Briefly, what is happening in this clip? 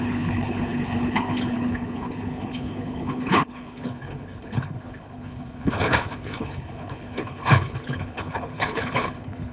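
Komatsu PC78UU mini excavator's diesel engine running at a steady pitch while it digs.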